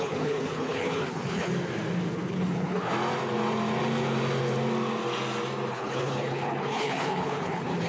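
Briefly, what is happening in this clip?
A field of dirt-track stock cars racing around an oval, their engines running hard as a steady, loud blend of several engine notes that rise and fall as the cars accelerate and back off through the turns.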